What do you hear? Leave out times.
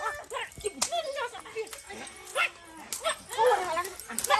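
Excited voices talking and calling over one another.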